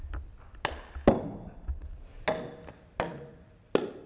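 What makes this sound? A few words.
ping-pong ball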